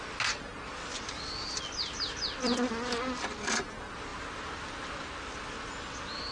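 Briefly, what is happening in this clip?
Honey bees buzzing steadily around an opened hive.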